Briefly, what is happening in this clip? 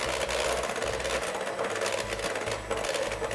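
KitchenAid electric hand mixer running, its beaters churning a wet butter, sugar and egg batter in a glass bowl.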